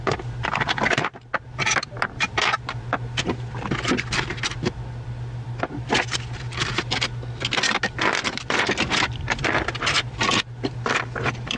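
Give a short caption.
Makeup products and plastic containers being pulled out of drawers and set down on a desk: rapid, irregular clatter, knocks and scraping.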